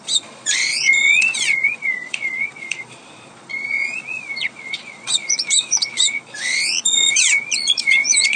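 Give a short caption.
Oriental magpie-robin calling: a long run of short whistled notes, some wavering and some sliding sharply up or down, in quick bursts with brief pauses.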